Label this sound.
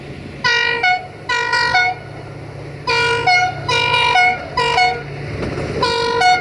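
train horn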